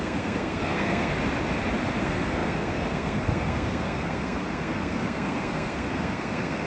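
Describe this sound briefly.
Heavy ocean surf breaking and washing in, a steady rushing noise of waves without let-up.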